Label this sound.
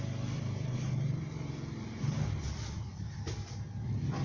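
vehicle engine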